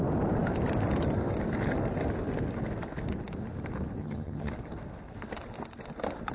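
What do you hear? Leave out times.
Specialized Enduro mountain bike riding down a rough forest trail: tyres rolling on dirt and gravel, with wind on the microphone and rattles and knocks from the bike over bumps.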